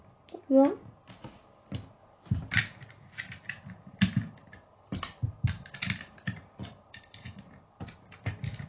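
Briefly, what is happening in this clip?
Plastic Lego pieces clicking and tapping as a small Lego car is handled and set down on a wooden tabletop: sharp, irregular clicks throughout.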